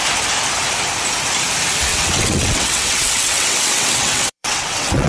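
Heavy rain mixed with hail pelting down in a steady hiss. A low rumble comes about two seconds in, and a louder, longer one starts near the end after a brief cut-out.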